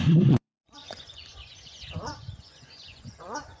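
A voice talking that cuts off abruptly about half a second in, then faint outdoor quiet with a few brief, faint calls.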